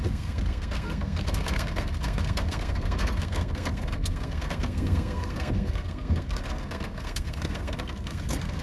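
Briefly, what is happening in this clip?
Heavy rain hitting a car's roof and windshield, heard from inside the cabin as a dense patter of drops over the steady low rumble of the car driving on a wet road.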